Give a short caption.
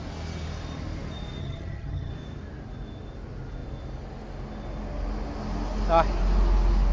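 Petrol being poured from a container into the fuel tank of a small four-stroke engine through the tank's filter screen.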